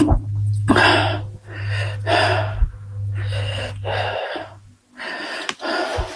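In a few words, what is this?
breathing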